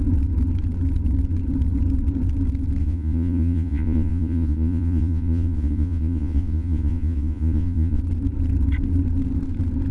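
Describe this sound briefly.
Steady low rumble of wind buffeting the microphone of a handlebar-mounted GoPro Hero 3 on a moving road bike, mixed with road rumble carried through the mount.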